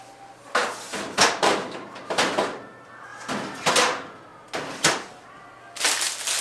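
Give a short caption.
Irregular clatter and knocks of small items being handled and set down, with longer stretches of rustling and wiping, from cleaning and sorting supplies.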